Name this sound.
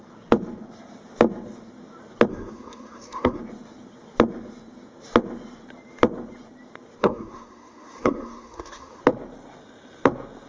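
fencing bar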